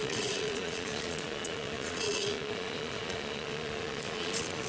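A metal spoon scrapes and clinks faintly against a stainless steel kadai as chicken curry is served, with a few scattered light clinks. A steady hum runs underneath.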